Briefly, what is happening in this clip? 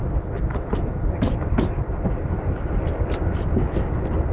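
Cardboard boxes of mangoes being handled and stacked onto pallets.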